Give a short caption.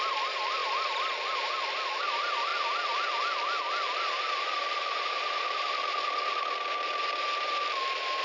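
Low-fi noise soundscape: a dense steady hiss with a single whistling tone on top.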